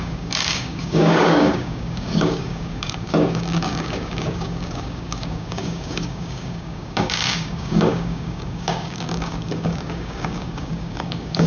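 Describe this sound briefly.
A T10 Torx screwdriver backing out small metal screws from a toner cartridge's doctor blade. There are faint scattered clicks and a few short scrapes as the bit turns and the screws and parts are handled.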